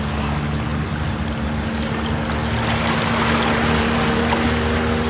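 Gentle Mediterranean wavelets lapping and washing over shoreline rocks, with a steady low hum underneath.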